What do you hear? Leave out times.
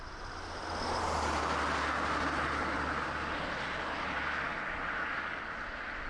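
A road vehicle passing by.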